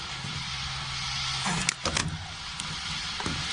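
A steady low mechanical hum with a hiss over it, and a few short knocks, the clearest about one and a half seconds in.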